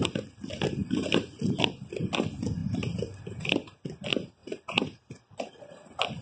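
Skate wheels rolling on a concrete sidewalk, with a low rolling noise and many irregular clicks and knocks. The rolling noise drops away about four seconds in, leaving scattered clicks.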